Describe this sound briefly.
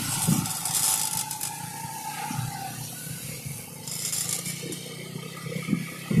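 A vehicle's engine running low and quiet as it rolls along slowly.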